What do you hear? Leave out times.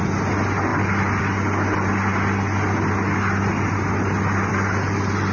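Borewell drilling rig running steadily: a constant engine drone under the rush of compressed air blowing water and mud up out of the borehole, the sign that the bore has struck water.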